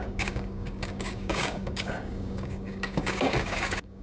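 Butter knife scraping and tapping on baked potato halves in crinkling aluminium foil: a run of short crackles and clicks, busiest and loudest about three seconds in, cutting off suddenly near the end.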